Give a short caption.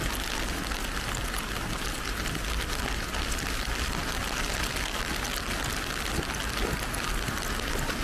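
Steady rain, with scattered sharp ticks of drops landing close by.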